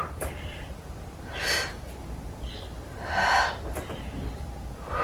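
A woman breathing in and out audibly through the mouth, in time with repeated side stretches: four faint breaths, about one every second and three-quarters.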